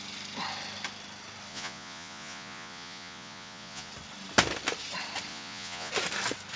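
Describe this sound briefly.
A steady low motor hum runs throughout.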